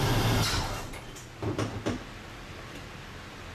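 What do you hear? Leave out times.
Supercharged C4 Corvette 5.7-litre V8 on its first start attempts.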